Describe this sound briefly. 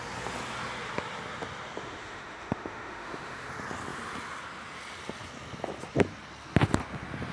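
Road traffic noise that swells and fades, like a car driving past.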